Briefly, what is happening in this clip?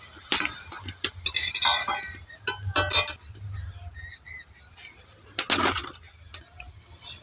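Wire skimmer clinking against a steel karahi a few times while puffed mung-dal kachoris are turned and lifted from hot oil.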